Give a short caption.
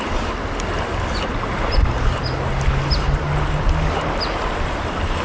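Shallow river water flowing and rippling steadily, with some wind on the microphone.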